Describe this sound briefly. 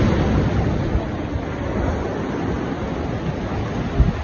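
Sea surf breaking and washing over a rocky shore in rough water, a steady rushing noise, with wind buffeting the microphone in low gusts.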